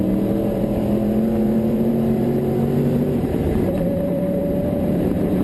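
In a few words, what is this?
car engine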